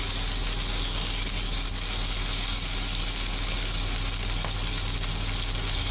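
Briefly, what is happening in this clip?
Marinated porterhouse steaks sizzling steadily as they fry in a non-stick pan, with a steady low hum underneath.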